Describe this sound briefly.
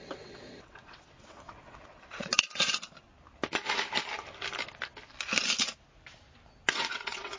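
Ice cubes tipped from a small cup into two clear tumblers, clattering and clinking against the glass in several bursts. Before and after the clinking, a camping gas stove's burner hisses steadily under a moka pot.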